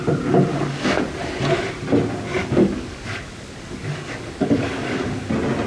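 Plywood board being shifted and knocked into place inside a wooden bunk frame: irregular wooden knocks and scrapes, with a quieter pause about halfway through.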